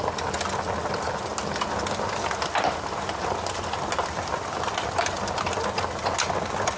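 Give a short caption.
Torch flame burning with a steady rushing noise and frequent small crackles, with a few sharper pops.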